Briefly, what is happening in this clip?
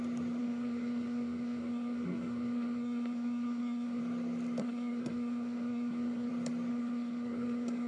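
A steady low hum, one held tone with fainter overtones, unchanging throughout, with a few faint scattered ticks.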